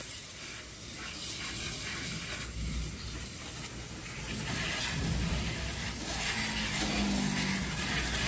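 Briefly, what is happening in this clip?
A car running.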